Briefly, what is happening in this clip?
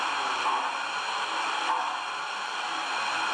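Steady hiss of idling steam-locomotive sounds played through the speaker of an MTH HO-scale 2-8-8-4 Yellowstone model's Proto-Sound 3.0 sound system, with a few small swells in loudness.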